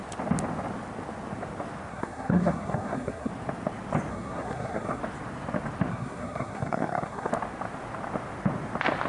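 Aerial fireworks shells bursting: a string of deep booms with crackling pops in between, the heaviest boom about two and a half seconds in.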